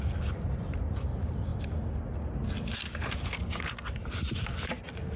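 Paper pages of an instruction booklet being handled and turned, a burst of crackly rustling with sharp clicks about two and a half to four and a half seconds in, over a steady low rumble.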